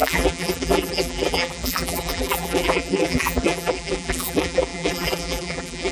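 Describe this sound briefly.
Close-miked biting and chewing of a Twister-style tortilla wrap filled with crispy breaded chicken and lettuce, with irregular sharp crunches as the mouthfuls are worked.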